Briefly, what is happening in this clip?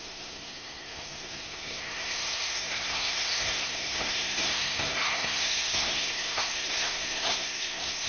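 A steel slotted spatula stirring and scraping a coriander mixture in a kadai.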